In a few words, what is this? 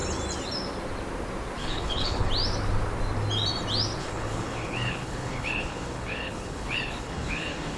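birds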